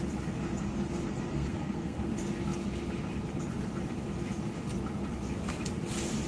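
A steady low mechanical hum, with a few faint, brief clicks as plastic tubing and a syringe are handled.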